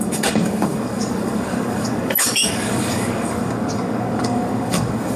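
Light clicks and clatters of an extension cord being handled and its plug pushed into an outdoor wall outlet under a metal cover, with two sharper clicks close together about two seconds in.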